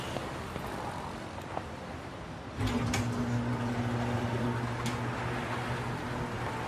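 Roll-up metal garage shutter opening. A few clicks about two and a half seconds in, then a steady low hum as it rises, over quiet street background.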